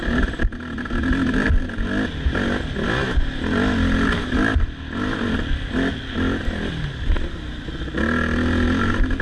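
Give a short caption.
Dirt bike engine riding a bumpy trail, revving up and down with the throttle, with rattling and knocks from the bike going over bumps.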